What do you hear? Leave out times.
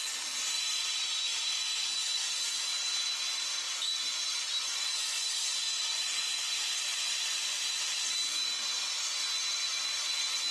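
Hand-held soldering torch with a small tip burning with a steady hiss and a thin high whistle, its flame on a copper pipe and brass lead-free ball valve joint, heating it to melt solder.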